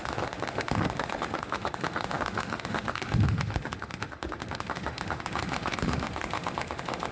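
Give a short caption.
Bolognese-style firecracker battery going off at ground level: an unbroken rapid crackle of firecrackers, like machine-gun fire.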